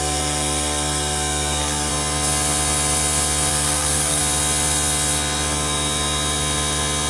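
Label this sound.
air compressor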